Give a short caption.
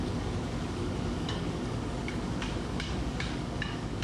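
WoodMizer LT35 band sawmill's engine running steadily.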